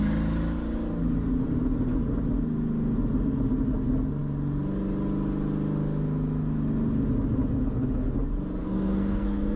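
Straight-piped C6 Corvette's LS2 V8 exhaust, heard from inside the cabin while driving. The engine note drops about half a second in, runs steadily for several seconds, then rises again as the car accelerates near the end.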